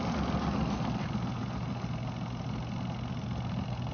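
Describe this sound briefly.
Spin-dryer basket of a Rovsun twin-tub portable washing machine spinning a wet shirt, its motor running with a steady low hum as it spins the water out.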